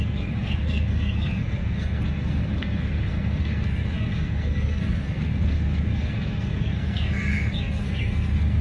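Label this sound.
diesel locomotive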